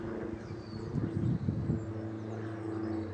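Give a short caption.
Diamond DA42 Twin Star's two propeller engines running steadily overhead, heard as a hum of several steady tones.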